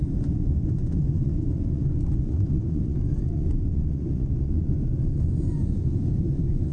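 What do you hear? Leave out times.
Boeing 777-200LR's GE90 turbofan engines at takeoff thrust, heard from inside the cabin over the wing: a loud, steady deep rumble as the airliner lifts off and climbs away.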